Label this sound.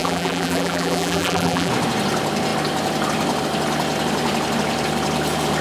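machinery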